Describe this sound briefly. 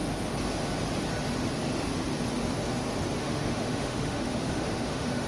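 Steady drone of industrial machinery on a film-converting factory floor.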